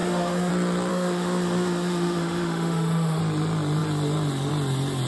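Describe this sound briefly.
Dodge Ram's turbo-diesel Cummins straight-six at full throttle, dragging a weight-transfer sled. The engine note sags slowly lower as the load builds.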